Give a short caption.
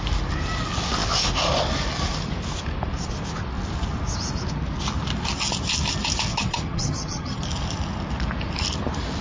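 Plastic packaging crinkling and being torn.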